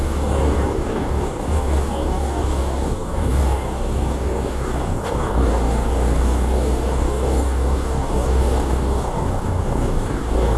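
Motorcycle being ridden along a road: a steady engine drone under an even rushing noise, easing briefly twice.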